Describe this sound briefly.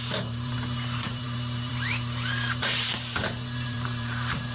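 Vibratory screw-feeder bowl humming steadily, with light ticking of screws, while an Atlas Copco handheld screwdriver runs screws into an appliance part.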